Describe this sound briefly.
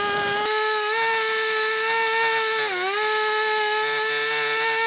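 Two-stroke Husqvarna chainsaw running at high revs while ripping a log lengthwise.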